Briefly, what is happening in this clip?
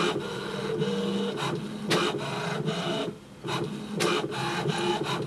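HP Tango inkjet printer printing a printhead alignment page. Its print mechanism whirs steadily.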